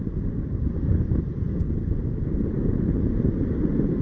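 Steady, low wind noise buffeting the camera microphone from the airflow of a paraglider in flight.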